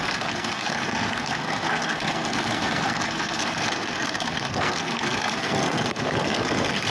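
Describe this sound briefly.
Fishing boat's engine running under a loud, steady wash of sea and wind noise, with many short knocks and clatters as fish are swung aboard on poles and hit the deck.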